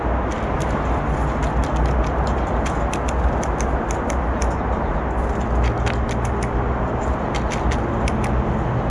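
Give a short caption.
Blue jay pecking and picking at peanuts in a feeder dish: scattered sharp taps and clicks.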